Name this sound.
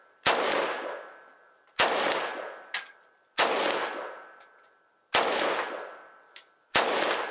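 rifle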